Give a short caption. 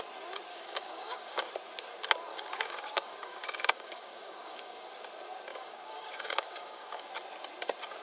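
Scissors snipping cloth and fabric being handled on a cutting mat: a scatter of short sharp clicks and rustles.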